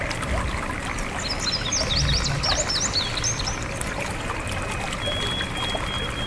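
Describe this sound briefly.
Small electric model-train locomotive, an HO-scale Bachmann 0-6-0 steam engine with no sound decoder, running fast around a plastic track: a steady, loud rushing rattle of its motor, gears and wheels on the rails.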